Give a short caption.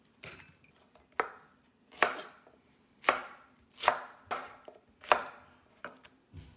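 Chef's knife slicing fresh okra pods on a wooden cutting board.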